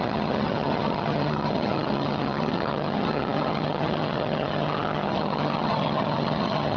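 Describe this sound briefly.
Car driving slowly along a rough dirt road: steady engine and road noise, with wind on a microphone held out of the window.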